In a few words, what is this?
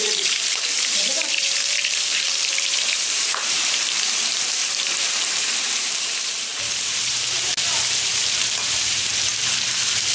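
frying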